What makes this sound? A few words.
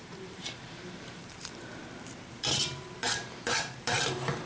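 spoon and pot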